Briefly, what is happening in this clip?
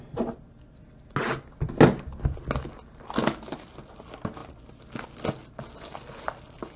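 Trading-card pack wrappers crinkling and tearing, mixed with many short taps and knocks from cards, packs and a card box being handled on a table.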